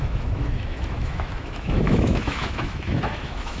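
Wind buffeting a bike-mounted microphone over the low rumble of mountain bike tyres rolling on a dirt singletrack, with light clicks and rattles from the bike. The rumble swells about halfway through.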